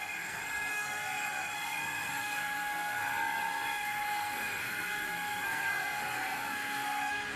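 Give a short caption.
Masterwood Project 300 V2 CNC router machining a panel.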